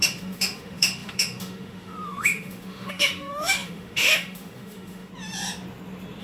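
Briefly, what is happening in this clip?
Rose-ringed parakeet squawking: a string of short, sharp calls that hook upward in pitch, mixed with a few clicks, over a steady low hum.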